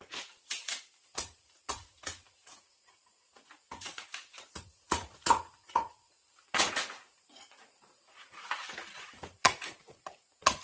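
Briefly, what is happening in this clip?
Repeated sharp chopping blows on wood, struck in quick runs of a few blows with short pauses between.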